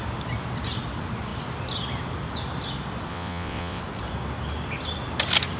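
Small birds chirping over a steady low outdoor rumble, in short falling chirps about once a second. Near the end, a sharp double click of a Mamiya RB67 medium-format camera's shutter firing.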